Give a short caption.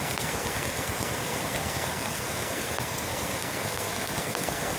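Steady rain falling, with a few louder single drops tapping at irregular moments.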